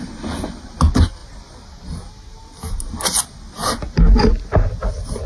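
Hands handling a cardboard box: a few faint taps, scrapes and knocks as the box is gripped and tilted, the loudest knock about four seconds in.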